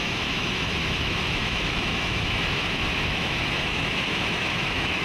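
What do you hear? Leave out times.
Ocean surf breaking on a beach: a steady, even rush of waves and whitewater.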